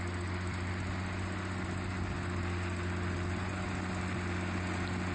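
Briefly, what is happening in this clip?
Massey Ferguson 8450 tractor's diesel engine running steadily under load as it pulls a reversible mounted plough through the soil.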